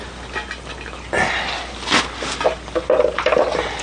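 Dry cat food being scooped and dropped into bowls: a few scattered rustles and clicks, with a cluster of clicks near the end.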